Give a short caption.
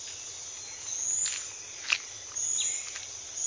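Tropical forest ambience: a steady high-pitched insect drone.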